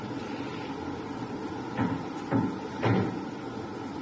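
Three short knocks or thumps about half a second apart, the last one the loudest, over a steady low background noise.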